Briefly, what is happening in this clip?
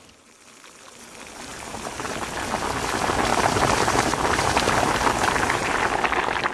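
A pot of oyster broth with sliced rice cakes boiling hard.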